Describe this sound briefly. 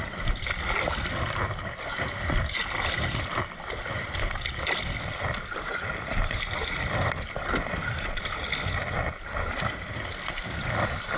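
Sit-on-top kayak being paddled on calm sea: the paddle blades dip and splash in steady strokes while water gurgles and trickles along the plastic hull, with low wind buffeting on the microphone.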